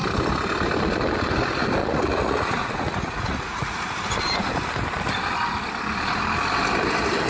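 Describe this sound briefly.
Mahindra 605 DI tractor's diesel engine running hard while working a front loader on sand, its revs rising and falling with the loader's moves.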